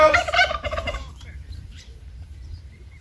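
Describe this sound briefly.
Bird calls.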